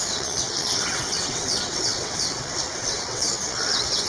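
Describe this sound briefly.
Songbirds singing.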